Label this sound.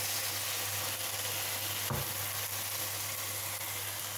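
frying eggs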